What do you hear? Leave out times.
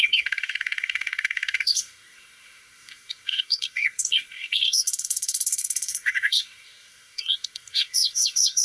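Recorded calls of assorted bird species played back one after another from a bird-sounds soundboard: fast trills, repeated chirps and whistled notes.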